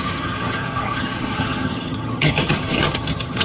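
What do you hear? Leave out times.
Plastic shrink wrap being handled and pulled off a framed cork board by hand.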